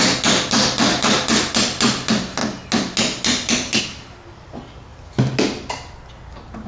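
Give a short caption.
Hammer driving a roll pin out of a riding mower's steering shaft.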